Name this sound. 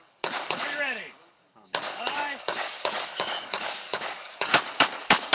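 pistol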